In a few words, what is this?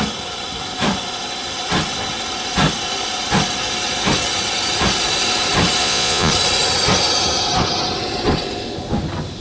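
steam locomotive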